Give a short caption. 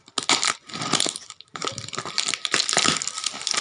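Black plastic courier mailer bags crinkling and tearing as they are handled and ripped open, in irregular spurts with a few short pauses.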